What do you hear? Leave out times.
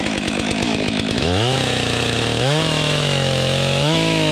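Stihl MS 462 two-stroke chainsaw running hard as it cuts through logs. Its engine pitch drops and climbs back several times as the throttle and the load in the cut change.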